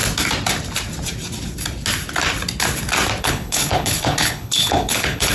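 A deck of oracle cards being shuffled in the hands: an irregular run of soft clicks and flicks as the cards slide and drop against each other. The cards are a little sticky.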